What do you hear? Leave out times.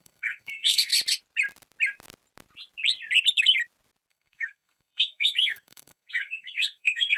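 Birds chirping in quick runs of short, high chirps, broken by brief silent gaps.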